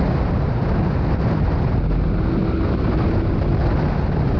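A Mk4 Ford Fiesta stockcar's engine running hard, heard from inside the stripped cabin, buried with wind and road noise in a loud, dense, distorted wash of sound from the onboard camera.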